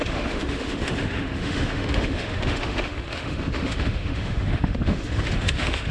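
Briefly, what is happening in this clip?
Mountain bike riding fast down a dirt trail: tyres rolling over dirt and rocks, with the bike rattling over bumps, under heavy wind noise on the microphone.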